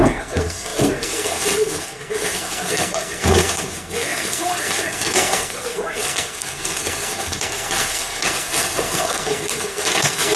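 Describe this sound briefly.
Clear plastic wrap crinkling and rustling as it is handled and pulled off a metal case.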